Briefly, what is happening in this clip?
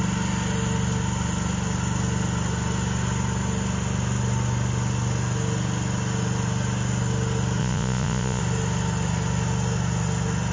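Steady hum of a truck-mounted Conrad C32 misting cannon running with its power generator while spraying water mist.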